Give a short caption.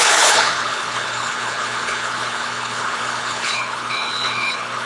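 MJX Bugs 3 quadcopter's brushless motors and propellers whirring loudly with the drone on the floor.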